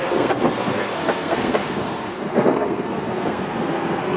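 Twin-engine jet airliner's engines at takeoff thrust, their exhaust blast hitting the microphone as a steady, gusting rush of wind noise.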